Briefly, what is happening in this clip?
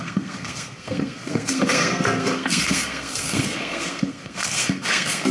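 Scattered light knocks and rustling of a chair being moved and clothing shifting as a man sits down at a table, with a brief murmur of voice.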